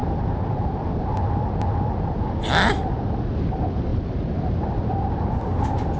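Steady low background rumble, with one short animal cry a little under three seconds in.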